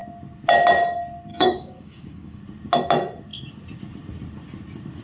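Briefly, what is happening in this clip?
A plastic measuring cup knocked against the rim of a glass mixing bowl to shake out flour.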